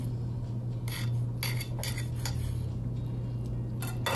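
Steel chef's knife scoring a whole pompano on a wooden cutting board, with four short knocks of the blade reaching the board, then a louder clink with a short ring about three and a half seconds in as the knife is set down on a ceramic plate.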